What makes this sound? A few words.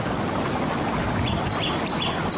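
bird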